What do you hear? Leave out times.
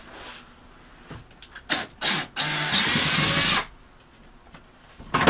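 Cordless drill-driver backing screws out of the wooden icebox: a couple of short bursts.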